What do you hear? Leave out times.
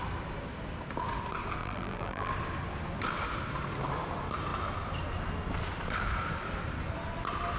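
Sharp, irregular pops of pickleball paddles hitting the hard plastic ball, with voices in the background.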